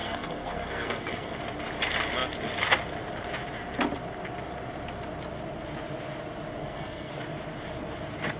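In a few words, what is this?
boat engine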